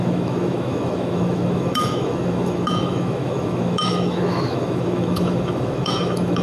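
Metal spoon clinking against a ceramic soup bowl: five sharp, ringing clinks about a second apart, with a few fainter taps, over a steady low hum.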